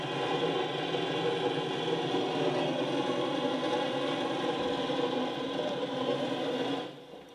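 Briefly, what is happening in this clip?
Drilling-rig machinery running steadily in a played video's soundtrack, heard through the hall's loudspeakers.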